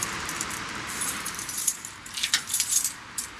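A bunch of keys jangling and clinking in a hand at a gate lock, coming in quick clusters of small metallic clicks, busiest from about half a second in until shortly before the end.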